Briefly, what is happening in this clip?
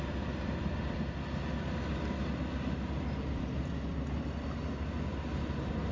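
Diesel engines of a Caterpillar crawler bulldozer and a Hyundai crawler excavator running under load as they push and dig earth.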